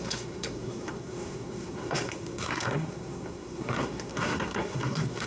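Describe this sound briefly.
Dishes and utensils being handled on a kitchen counter: scattered clicks, knocks and short clatters at irregular intervals.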